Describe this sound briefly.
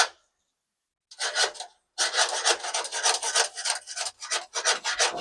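A steel brake cable being worked back and forth inside its conduit tube in the backbone of a 1949 Volkswagen Beetle floor pan, a rasping scrape.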